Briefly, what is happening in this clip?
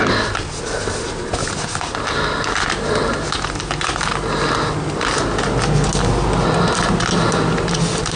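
Plastic Rubik's Cube being twisted by hand: irregular clicking and clacking of the layers as they turn, with a few sharper clicks.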